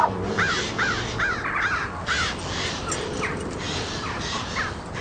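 Crows cawing: a quick run of harsh caws about a second in, then scattered calls.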